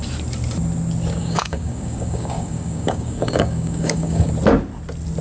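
Handheld rubber suction cup dent puller pressed onto a pickup truck's dented front fender and pulled, with several small clicks and one sharp, louder pop near the end as the dent pops partly out.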